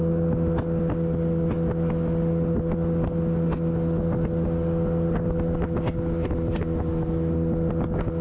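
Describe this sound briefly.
Outboard jet motor of a small home-built polyethylene jetboat running at a steady cruising throttle, its pitch holding even, with scattered short knocks as the hull meets the chop.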